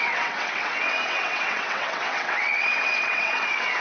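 Audience standing and applauding steadily, a dense roomful of clapping, with a few high drawn-out tones that bend up and down above the clapping.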